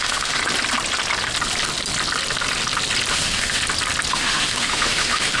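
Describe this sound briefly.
Battered twigim deep-frying in a vat of hot oil: a steady, dense sizzle with a rapid crackle of small pops.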